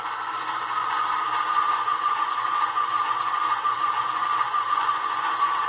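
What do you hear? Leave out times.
Soundtraxx Tsunami2 sound decoder playing an Alco diesel engine sound through a small ESU sugar cube speaker in a model locomotive: the engine running with a high whine that slowly falls in pitch throughout.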